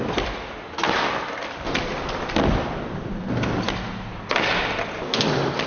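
Skateboards rolling on an indoor skatepark's ramps, with several sudden board thuds and slaps from landings and tricks, about four in the span.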